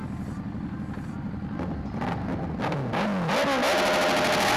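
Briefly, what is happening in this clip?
Motorcycle engine revved hard several times, very loud.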